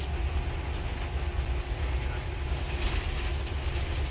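Diesel-electric locomotive under way, heard from inside its cab: a steady, deep engine rumble with the cab rattling. The rattling is briefly stronger about three seconds in.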